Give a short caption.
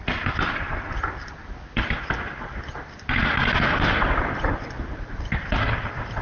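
Fireworks display.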